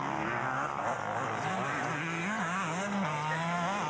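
Several two-stroke motocross bikes running and revving together, their engine notes rising and falling and overlapping.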